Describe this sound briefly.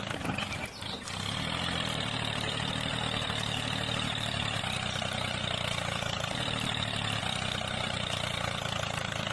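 Tractor engine sound running steadily for a miniature model tractor pulling a loaded trailer, its pitch shifting in small steps.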